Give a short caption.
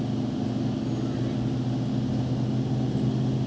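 A MEMU electric multiple unit moving at low speed, heard from inside the coach. Its motors and electrical equipment make a steady layered hum.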